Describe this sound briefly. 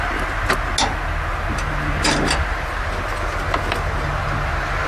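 Irregular metallic clicks and clinks of hand tools and bolts at a Toyota Tacoma's hood hinge bracket.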